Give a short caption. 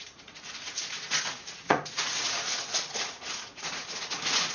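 Plastic packaging rustling and crinkling as cables and accessories are handled, with a few sharp clicks.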